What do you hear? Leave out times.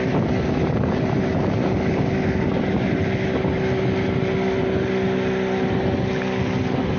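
The motor of a chaldonka river motorboat running steadily at cruising speed, its hum holding one even pitch throughout, with wind noise on the microphone.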